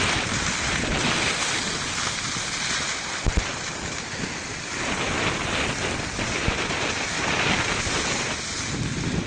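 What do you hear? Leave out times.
Wind buffeting a helmet-mounted camera's microphone while riding, mixed with a snowboard scraping and hissing over the snow.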